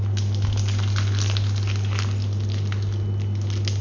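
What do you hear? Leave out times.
Packaging crinkling and goods being handled.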